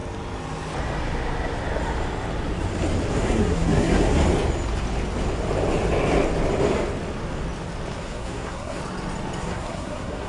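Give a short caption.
Steady low rumble of motor traffic, with a vehicle passing close by.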